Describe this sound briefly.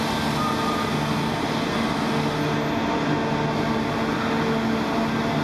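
The Great Elephant of Nantes, a walking machine driven by a diesel engine and hydraulics, running steadily as it moves: a constant mechanical drone with several steady hum tones.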